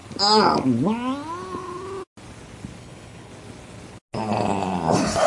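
A man's wordless vocal 'magic' noise: a long glide that dips in pitch and then climbs, cut off abruptly. After a stretch of near-quiet broken by brief dropouts in the audio, a second, breathier rising sound comes near the end.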